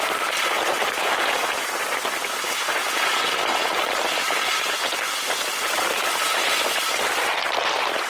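A John Deere 6125R tractor ploughing stubble with a four-furrow reversible plough, heard as a steady crackling hiss of soil and stubble with a faint whine, swelling briefly near the end.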